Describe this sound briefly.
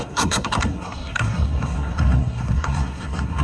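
Scattered clicks and taps of a truck's roof antenna being swapped: the long stock mast is unscrewed and laid down, and a short stubby antenna is threaded onto the roof base.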